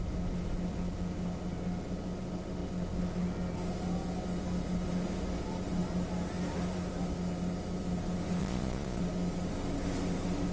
Giudecca, Venezia - linea 2 redentore->palanca
venezia, linea 2 redentore->palanca